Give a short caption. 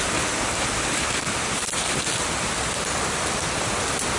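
Wood fire burning under a frying pan: a steady hiss broken by a few sharp crackling pops.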